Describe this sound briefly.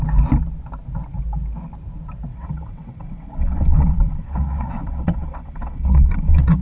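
Water sloshing and slapping against the hull and outrigger floats of a Hobie Adventure Island sailing kayak at sea.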